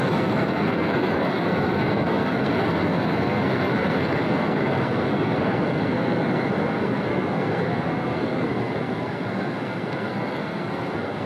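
Steady rush of sea water and wind, easing off slightly toward the end.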